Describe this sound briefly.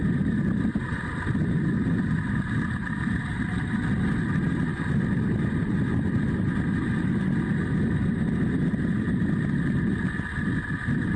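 Motorcycle engine running under way, with road and wind noise.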